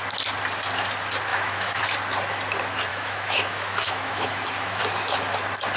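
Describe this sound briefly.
Close-up chewing and many irregular wet mouth clicks of someone eating chicken liver and gizzard adobo with rice by hand. A faint steady low hum runs beneath.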